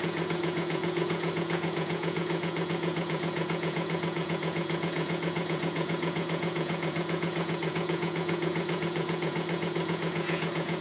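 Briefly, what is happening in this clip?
CNY E900 computerized embroidery machine stitching a design, running steadily with an even hum and rapid needle action.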